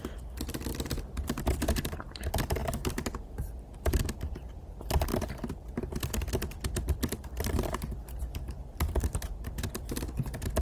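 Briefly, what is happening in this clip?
Typing on a computer keyboard: a quick, irregular run of key clicks in bursts with short pauses.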